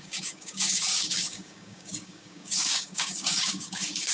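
Corn husks being torn and stripped off the cob by hand: papery rustling and ripping in several short bursts.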